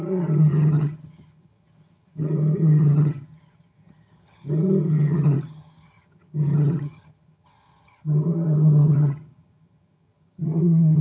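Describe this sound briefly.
Male lion roaring.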